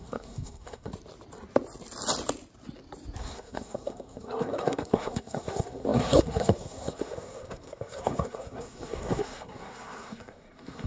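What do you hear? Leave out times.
A sealed cardboard trading-card box being unwrapped and opened by hand: intermittent tearing and crinkling of its packaging.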